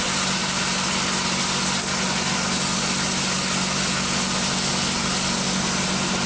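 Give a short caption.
Seasoned chicken breast pieces sizzling in oil in a nonstick frying pan, a steady loud sizzle with a low hum beneath it; the burner is set a little too high.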